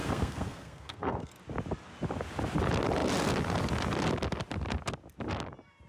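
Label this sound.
wind noise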